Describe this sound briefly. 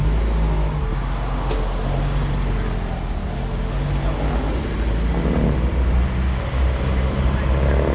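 Mazda MX-5 Eunos inline-four engine running under load, heard from on board.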